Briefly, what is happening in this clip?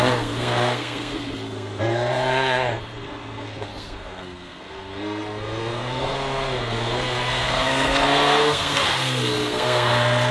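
First-generation Mazda MX-5's four-cylinder engine revving up and falling back again and again as it is driven hard through a slalom, over a hiss of tyres on wet asphalt.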